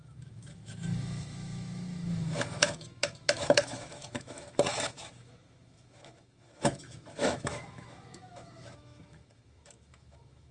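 Hands twisting and pressing hookup wires onto terminals in a metal amplifier chassis: rubbing and scraping early on, then several sharp clicks and taps, the last of them around the middle.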